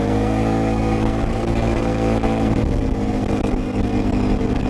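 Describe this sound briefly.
Can-Am Outlander ATV engine under way on a gravel road.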